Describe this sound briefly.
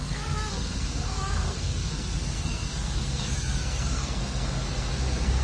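Month-old kittens mewing: thin, high-pitched cries that fall in pitch, coming in small groups of a few at a time.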